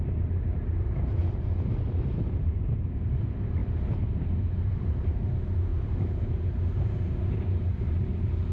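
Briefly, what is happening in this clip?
Car engine and road noise heard from inside the cabin while driving, a steady low drone.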